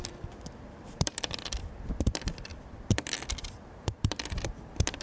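Die-cut cardboard tokens being pressed out of a board game punchboard: sharp pops and clicks about once a second, with short rustles of the card, very close to the microphone.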